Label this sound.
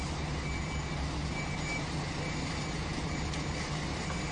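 reversing alarm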